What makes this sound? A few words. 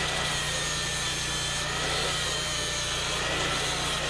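engine and grinder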